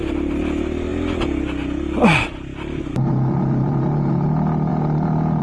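Motorcycle engine running under load as it climbs a steep, rough road. About two seconds in there is a brief falling sound. About three seconds in the engine settles to a lower, steadier note for the next couple of seconds.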